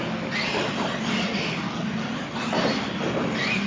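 Electric radio-controlled monster trucks running on a concrete floor, their motors and gears whining and rising and falling in pitch as the drivers work the throttle.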